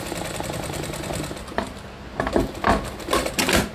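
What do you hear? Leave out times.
Sewing machine stitching steadily as a quilt is free-motion quilted, the needle running at an even speed.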